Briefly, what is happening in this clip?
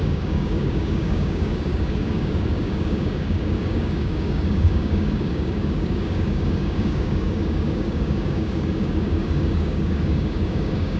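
Road noise heard inside a car's cabin while driving on a wet freeway: a steady low rumble of tyres and engine.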